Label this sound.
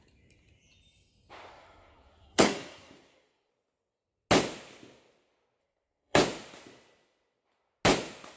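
rifle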